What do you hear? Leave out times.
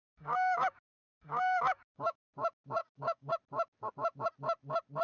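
Canada goose call blown by hand: two long honks.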